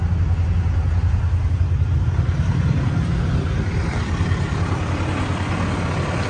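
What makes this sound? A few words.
truck engine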